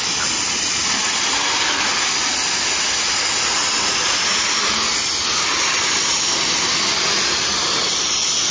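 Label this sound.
garden hose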